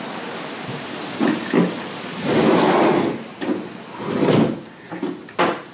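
A few scattered knocks and thumps with a short rustling swell in the middle; the loudest is a single thump a little past halfway, and a sharp click comes near the end.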